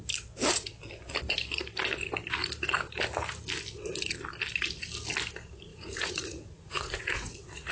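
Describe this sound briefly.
Close-up chewing of sticky, chewy Korean spicy rice cakes (tteokbokki): a run of short wet clicks and smacks from the mouth.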